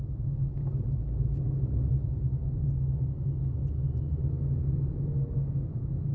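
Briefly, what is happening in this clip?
Steady low rumble of a car on the move in traffic, with a few faint clicks now and then.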